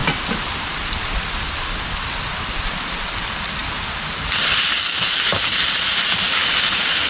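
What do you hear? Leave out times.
Chopped eggplant and bell pepper sizzling as they fry in a pan on a portable gas camping stove, stirred now and then with a wooden spatula.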